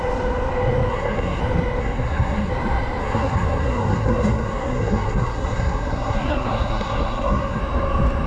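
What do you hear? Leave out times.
E231 series electric train running, its traction motors whining in several stacked tones that rise slowly and steadily as it gathers speed, over a steady rumble of wheels on rail.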